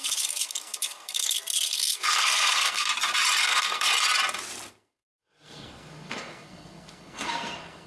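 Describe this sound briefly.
Steel tow bar being filed by hand: quick, repeated rasping strokes of a metal file.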